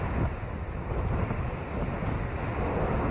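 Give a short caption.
Hurricane-force wind blowing in heavy gusts, buffeting the microphone, with the rush of wind-driven rain and thrashing trees.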